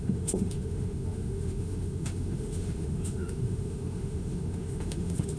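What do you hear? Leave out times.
Steady cabin hum of an Airbus A330neo with its Rolls-Royce Trent 7000 engines at idle as it rolls slowly onto the stand, with a constant drone running through it. Scattered sharp clicks and clinks from inside the cabin sound over the hum.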